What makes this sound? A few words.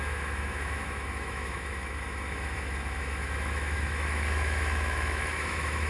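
paramotor engine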